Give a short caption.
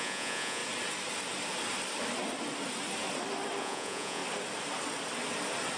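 Loud, steady hiss of quench water spraying onto a steel shaft heated red-hot by an induction coil, on a CNC induction hardening machine, the water flashing to steam.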